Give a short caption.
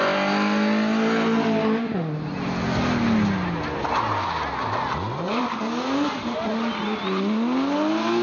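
BMW 3 Series (E36) race cars passing one after another, engines revving hard with the note climbing and dropping over and over, and tyres squealing as the cars slide through hairpins. The sound breaks off abruptly a couple of times.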